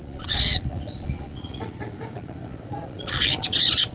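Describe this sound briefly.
Long-tailed shrike (cendet) calling in three clusters of short, sharp notes, with quieter pauses between the clusters.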